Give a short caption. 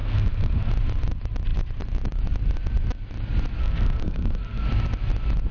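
Wind buffeting the microphone in heavy gusts over the steady low running of nearby truck engines.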